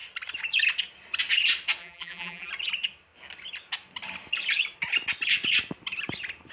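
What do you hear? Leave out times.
Several budgerigars chattering and chirping in quick bursts.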